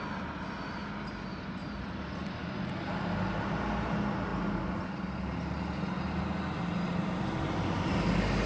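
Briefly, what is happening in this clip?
Diesel engine of a box lorry running at low speed while it manoeuvres, a steady low hum that slowly grows louder.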